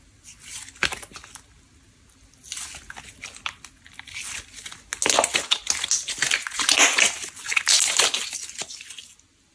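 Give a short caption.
Slime being pressed and stretched by hand, giving sticky crackling and popping.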